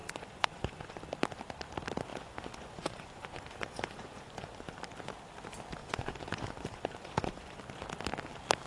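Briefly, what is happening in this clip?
Burning paper ballots crackling: a dense run of small, irregular pops over a soft hiss.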